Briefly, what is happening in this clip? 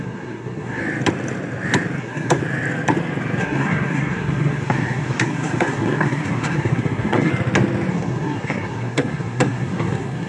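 Meat cleaver chopping chicken pieces on a wooden butcher's block.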